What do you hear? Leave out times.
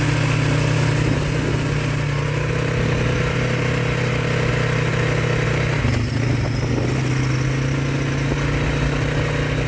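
Four-wheeler ATV engine running steadily while riding.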